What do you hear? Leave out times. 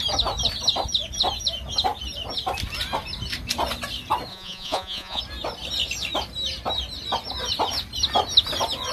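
A flock of chicks peeping constantly, a dense stream of high, short cheeps, with adult chickens clucking and many short sharp clicks among them.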